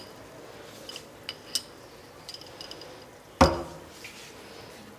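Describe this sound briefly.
Metal spoon clinking against a glass jar and the rim of a nonstick pot as ghee is spooned in.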